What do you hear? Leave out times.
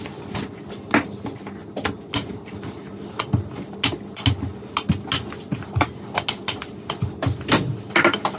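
Wooden rolling pin rolling out dough on a hard countertop.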